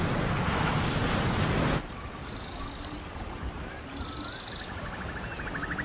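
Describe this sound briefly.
Ambient seascape: a steady rushing of surf and wind.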